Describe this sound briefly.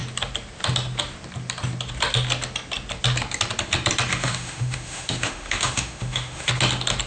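Typing on a computer keyboard: bursts of quick keystrokes with short pauses between them.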